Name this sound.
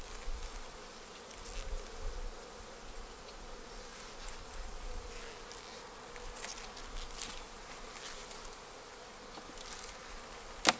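honeybees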